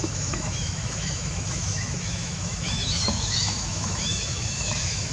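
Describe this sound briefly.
Outdoor ambience with a steady low rumble.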